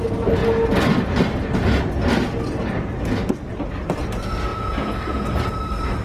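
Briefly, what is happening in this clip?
Train running on rails: a continuous low rumble with repeated knocks of the wheels.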